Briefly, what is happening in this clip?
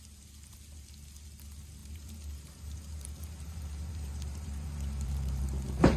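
Plow-equipped pickup truck's engine running and growing louder as the truck drives closer, over a steady patter of sleet.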